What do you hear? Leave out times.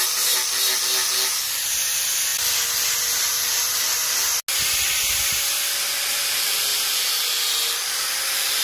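Angle grinder with a sanding disc running continuously against rosewood, grinding it to shape; the motor's whine holds steady, wavering slightly as the disc bears on the wood.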